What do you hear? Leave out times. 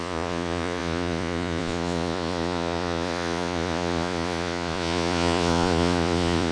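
Small ocean surf breaking and washing up a sandy beach, swelling and easing wave by wave, with wind buffeting the microphone.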